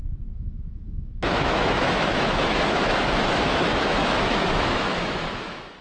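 Steady rush of fast-falling water: a low rumble, then a dense, even rushing that cuts in abruptly about a second in and fades out near the end.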